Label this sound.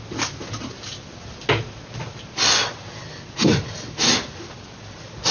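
blowing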